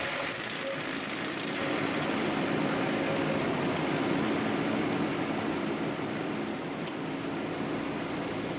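A 1998 Nissan Frontier pickup's engine running steadily after being jump-started from a portable booster pack. The sound comes in suddenly and fades out near the end.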